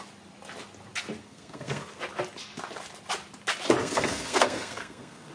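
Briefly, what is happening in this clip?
Scattered knocks, clatters and short scuffs of sound gear being handled and carried, with footsteps.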